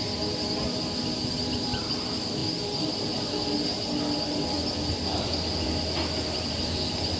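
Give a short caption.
Crickets chirring in a steady, high-pitched chorus that holds unbroken, over a faint low hum.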